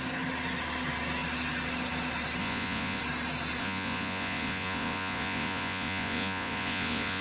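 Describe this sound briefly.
Diesel engines of a JCB tracked excavator and a dumper running steadily.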